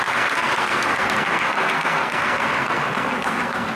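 Audience applauding, many hands clapping together in a dense patter that eases slightly near the end.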